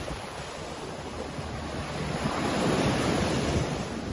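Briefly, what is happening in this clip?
Ocean surf breaking and washing up onto a sandy beach.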